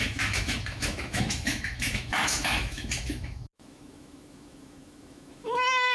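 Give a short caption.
A horse flicking its tongue in and out of its mouth makes a run of quick, irregular wet slaps and clicks.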